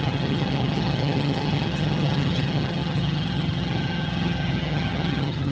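Small motorcycle engine running steadily at low speed, its sound dropping away near the end.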